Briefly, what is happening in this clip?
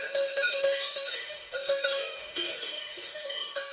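Several Swiss alpine cowbells clanking irregularly, their ringing strikes overlapping.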